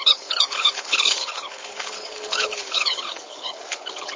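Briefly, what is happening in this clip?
Dry sticks and palm-frond stems crackling and snapping, with woven plastic sacks rustling, as the sticks are stuffed into the sacks; a busy, irregular run of clicks and crackles.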